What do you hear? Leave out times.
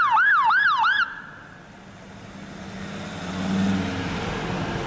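Ambulance siren on a Mercedes van ambulance.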